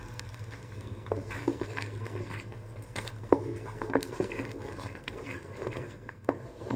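Wooden spoon stirring and scraping thick eggplant mash in a metal karahi: irregular soft knocks and scrapes, starting about half a second in, over a low steady hum.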